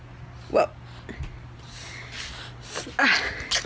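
A toddler's small vocal sounds in a quiet room: a brief voiced squeak about a second in, then a breathy "ah" near the end.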